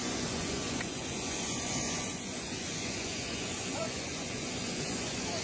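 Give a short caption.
Aircraft turbine engine running steadily: a loud, even rush with a thin high whine held over it.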